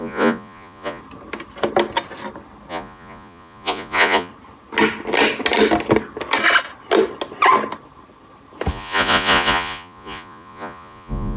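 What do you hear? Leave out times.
Small plastic toy pieces being handled.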